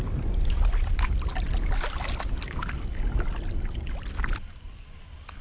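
Wind buffeting the kayak-mounted action camera's microphone, with water splashing and knocking around the kayak hull. The rumble drops away sharply about four and a half seconds in.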